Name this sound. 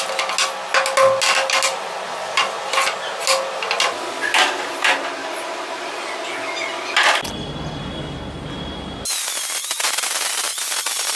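PVC pipe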